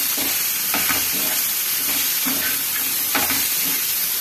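Sliced bitter gourd frying in hot oil on a tava, sizzling steadily, while a metal spatula scrapes and turns the slices with a few short strokes.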